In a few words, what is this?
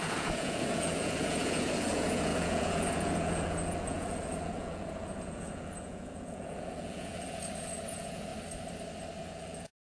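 snowplough truck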